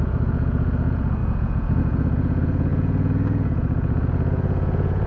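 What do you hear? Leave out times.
Honda Rebel 1100 DCT's parallel-twin engine through a short aftermarket Coffman's Shorty exhaust, heard from the rider's seat while riding at low speed.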